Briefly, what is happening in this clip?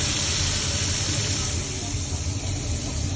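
Breaded marlin fillets deep-frying in a pan of hot oil.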